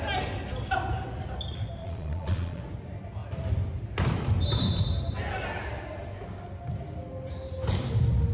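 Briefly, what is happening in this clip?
Indoor volleyball play in a gym hall: a ball struck and bouncing several times, sneakers squeaking on the court floor, and players' voices echoing in the large room.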